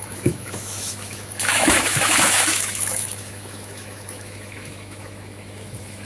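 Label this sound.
fish splash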